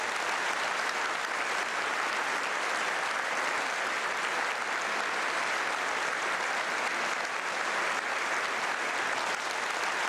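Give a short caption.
A large audience applauding: dense, unbroken clapping that holds steady throughout.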